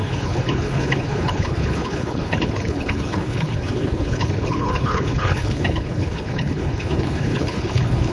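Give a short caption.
Steady low rumble of a moving vehicle heard from inside, with road and wind noise, and short horn toots from other traffic a few times.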